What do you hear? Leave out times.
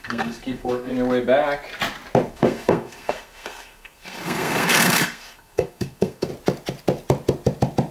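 An aluminium box-edge straightedge scraping across sand-and-cement shower-floor mortar as it is screeded, in long gritty strokes.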